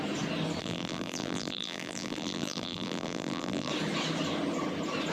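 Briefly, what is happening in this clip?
Small birds chirping.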